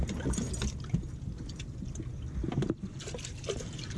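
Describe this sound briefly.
Close handling noise on a body-worn microphone: rustling and repeated small knocks as a caught bass is handled aboard a boat, over a steady low rumble.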